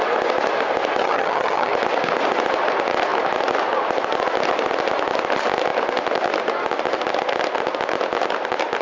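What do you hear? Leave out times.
Aerial fireworks bursting in a dense, unbroken barrage of rapid crackles and bangs.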